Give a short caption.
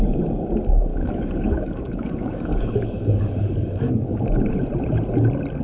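Scuba regulator breathing heard underwater.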